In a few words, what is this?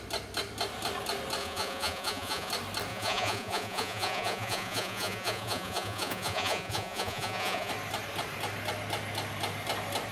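excavator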